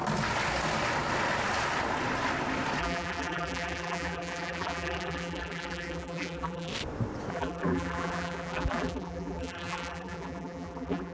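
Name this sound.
running water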